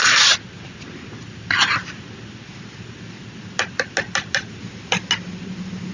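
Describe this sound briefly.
Plastic spoon scooping and tapping in a plastic tub of white embossing powder, with scattered light clicks and brief rustles as powder is sprinkled over a stamped paper strip.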